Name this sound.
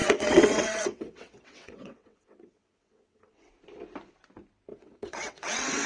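electric drill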